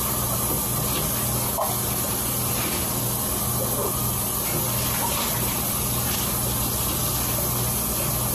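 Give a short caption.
A few scattered knocks and clicks of kitchen items being handled.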